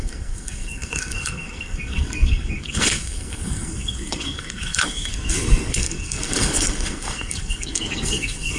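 Small birds chirping in short repeated notes over a steady outdoor background, broken by a few sharp clicks, the loudest about four and a half seconds in, and a couple of brief swishing rustles.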